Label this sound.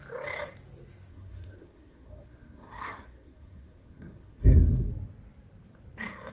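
cat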